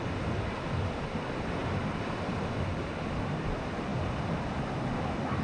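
Sheet-wave surf machine running: a steady, loud rush of pumped water flowing up the padded slope, with a deep rumble underneath and no breaks.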